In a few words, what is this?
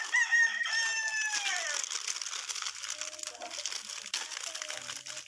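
rooster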